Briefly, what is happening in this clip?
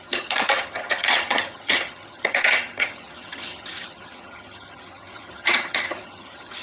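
Wide flat paintbrush scrubbing and swishing across wet watercolour paper in quick short strokes.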